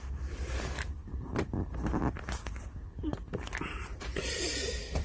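Cardboard box and paper packaging being handled and opened: rustling and scraping with a string of small knocks and tearing sounds.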